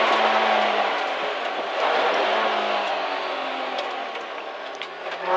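Rally car's engine and tyre/road noise heard from inside the cabin, the engine note wavering as the car works through a chicane and the overall sound gradually getting quieter. A voice starts again just at the end.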